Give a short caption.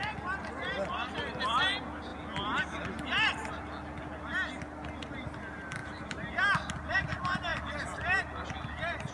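Football players calling and shouting to each other across an open pitch during a ball-juggling and heading drill, with scattered sharp taps of balls being kicked and headed, over a steady low hum.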